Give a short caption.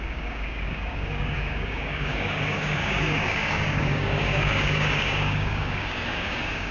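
City street traffic.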